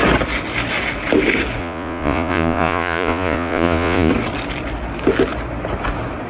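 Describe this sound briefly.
Clear plastic bags crinkling and rustling as plastic-wrapped light-stand parts are handled, with scattered light knocks of the parts set down on a wooden tabletop.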